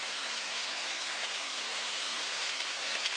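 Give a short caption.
Heavy rain pouring down onto pavement and parked cars, a dense steady hiss with occasional sharp ticks of individual strikes.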